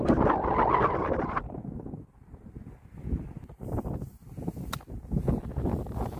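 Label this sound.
wind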